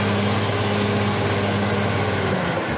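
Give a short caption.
Caterpillar D6R bulldozer's diesel engine running steadily while the dozer pushes soil.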